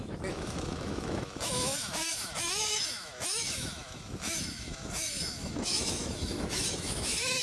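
Small high-revving nitro engine of a 1/10 RC short course truck, a modified OFNA JL21 Big Block, revving up and down over and over as the truck drives across dirt.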